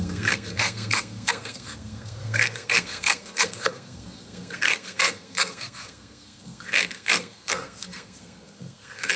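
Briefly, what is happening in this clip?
Kitchen knife slicing galangal root on a wooden cutting board: irregular groups of sharp chops against the board.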